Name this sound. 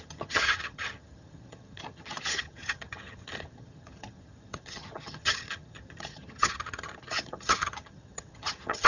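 paper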